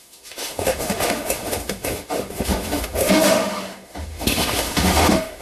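Dry cat kibble rattling and clattering as it is poured into a bowl, in two spells with a short pause between.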